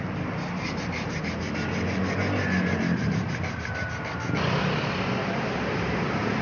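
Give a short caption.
Sandpaper rubbed by hand over a steel knife blade cut from a motorcycle brake disc, in repeated scratchy strokes.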